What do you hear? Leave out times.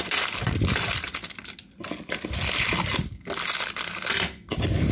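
Unboxing handling noise: a cardboard box and its contents being handled.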